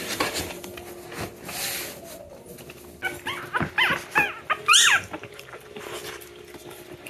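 Two-week-old puppy squeaking and crying: a quick string of about six short, high cries that fall in pitch, the last one the loudest. Soft rustling on the blanket comes before them.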